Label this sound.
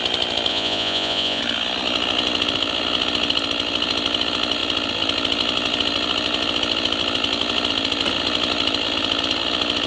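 chainsaw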